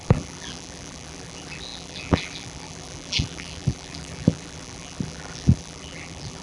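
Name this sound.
outdoor ambience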